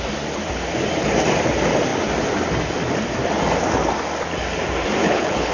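Small sea waves washing over a rocky reef shore, swelling and falling back about every two seconds.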